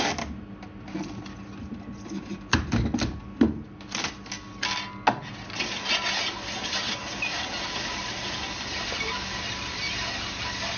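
Sharp metal clicks and clacks of a tape film splicer being handled with gloved hands, over a faint steady hum. From about halfway, a steady rustling hiss of film stock rubbing as it slides across the table.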